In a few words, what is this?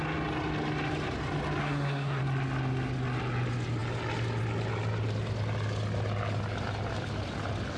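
propeller aircraft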